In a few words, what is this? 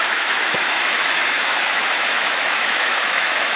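waterfall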